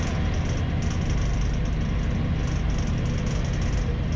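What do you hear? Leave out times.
Diesel engine of a GE GEU-40 (ES43ACi) diesel-electric locomotive running steadily, a loud continuous sound with steady low tones.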